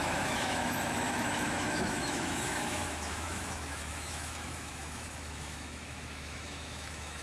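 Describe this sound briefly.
Heavy diesel trucks passing on a hill road, their engines pulling with a low, steady note that swells as the truck nears.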